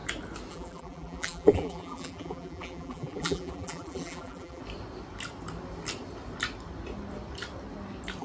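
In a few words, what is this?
chewing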